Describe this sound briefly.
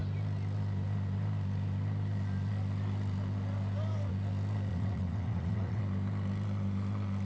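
Ferrari LaFerrari's V12 running at a steady idle.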